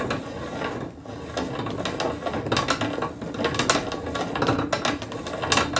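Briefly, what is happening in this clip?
Barrel reamer being turned by hand in a rifle barrel's bore, cutting with a dense, rapid scraping chatter.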